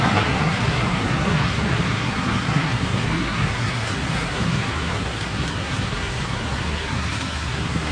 Wabash, Frisco and Pacific Railroad, Glencoe, Missouri, USA - Wabash, Frisco and Pacific Railroad
Recording of wind blowing through the trees and an airplane overhead followed by the mighty Wabash, Frisco and Pacific steam train. The Wabash, Frisco and Pacific Railroad operates steam locomotives on about a mile of 12 gauge track in the woods next to the Meramec River. It gives rides to small children and their parents who sit on the top of miniature train cars Sunday afternoons May to October (weather permitting). The railroad is closed for this season but this day the train was apparently taking out a group of teenage boys to help on track maintenance. They sat huddled on top of the last car. As they passed and just before disappearing back into the woods someone is heard asking, “You ok?” Immediately after this a projectile is detected striking the ground (0:37). Train whistle sounds at 0:57.
Missouri, United States of America, 31 October 2020, 15:05